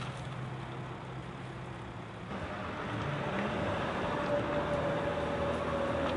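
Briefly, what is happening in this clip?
Mercedes-Benz Sprinter 4x4 van's engine running at a steady idle.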